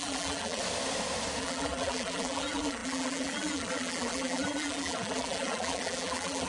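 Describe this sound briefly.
Concrete deck finisher running over fresh concrete: a steady mechanical drone whose pitch wavers a little up and down, with the rumble of its roller and drive.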